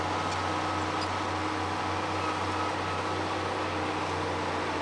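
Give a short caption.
Crawler bulldozer's diesel engine running under load with a deep steady drone as it pushes broken rock.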